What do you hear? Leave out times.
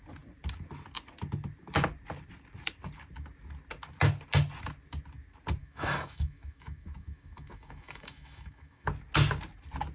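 Dell Latitude E7450 laptop keyboard being pressed down and pried out of its frame with a small screwdriver: irregular plastic clicks and taps, with a few louder snaps along the way.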